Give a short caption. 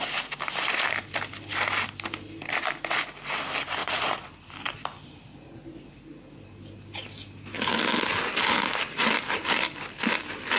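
Chunks of cornstarch and loose powder crunching as a spoon stirs and crushes them in a pan. Two spells of dense crackly crunching.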